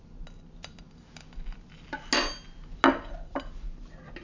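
Metal cake server and fork clinking against a small ceramic plate as it is set down on a wooden table: a few light clicks, then two sharp ringing clinks about two and three seconds in.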